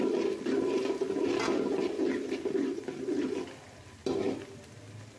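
A metal spatula stirring and scraping onions and cumin seeds frying in oil in an aluminium pot, with the oil sizzling, for about four seconds. This is followed by one sharp knock and a quieter sizzle.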